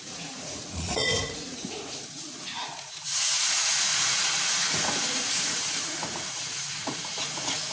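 Water poured into a pan of green chillies frying in oil with chilli powder, hitting the hot oil with a sudden loud sizzle about three seconds in that slowly dies down. There is a short sharp knock about a second in, and light spatula stirring near the end.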